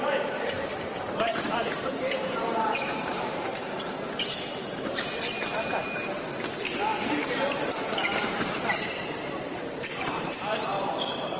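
Foil fencers' footwork on the piste: an irregular string of sharp knocks, stamps and clicks, with voices in the background of a large hall.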